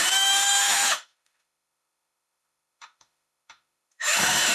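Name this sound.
cordless drill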